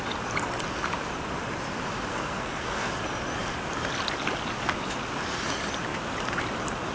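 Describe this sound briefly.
Steady wind noise on the microphone over water lapping at the shoreline.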